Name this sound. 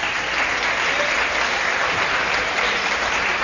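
crowd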